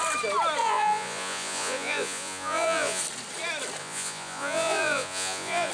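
Children's high-pitched voices calling out over and over, with paddles splashing in the water of a pond as a barrel raft is paddled.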